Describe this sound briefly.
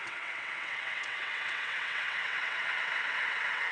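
HO-scale model freight train rolling past on the layout track.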